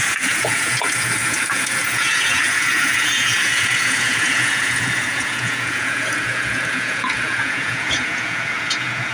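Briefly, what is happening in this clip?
Tofu, egg and seaweed sizzling in a frying pan as they are stirred, with sharp clicks of the utensil against the pan.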